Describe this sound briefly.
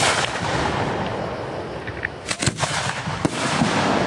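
Aerial fireworks going off: sharp bangs of shells bursting at irregular intervals, about eight in all, over a steady noisy background.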